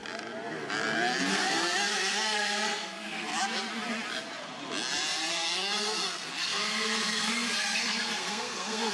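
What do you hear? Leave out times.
Small mini motocross bike engine revving hard and easing off again and again, its pitch rising and falling with each burst of throttle.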